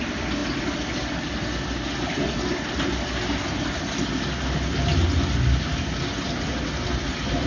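Aquarium filter running: a steady flow of water into the tank, with a low rumble that swells briefly about halfway through and again near the end.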